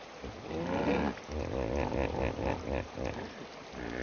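Hippopotamus calls: deep, wavering grunts, with a run of quick pulsed honks, about five a second, in the middle.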